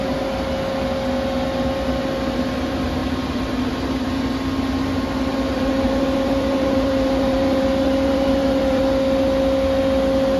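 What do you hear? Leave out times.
Doosan Z290SMY CNC turn-mill standing powered up, giving off a steady mechanical hum with a low droning tone.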